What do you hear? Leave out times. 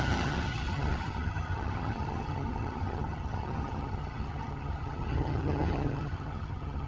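Freight wagons rolling past at speed, wheels clattering over rail joints.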